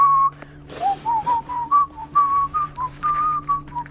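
A person whistling a tune: a string of short notes wavering around one pitch, with a couple of brief rustles and a faint steady low hum underneath.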